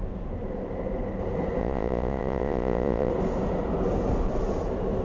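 R62A subway car running, heard from on board: a steady rumble of wheels on rail that grows a little louder, with a faint high whine coming in about a second in.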